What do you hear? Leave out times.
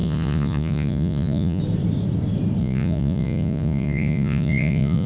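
Songbirds chirping and trilling in short repeated phrases, over a steady low hum that runs underneath throughout.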